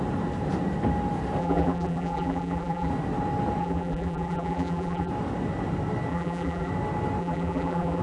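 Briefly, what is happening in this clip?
Running noise heard inside a Kintetsu 22000 series (ACE) limited express car: a steady rumble with a faint steady tone.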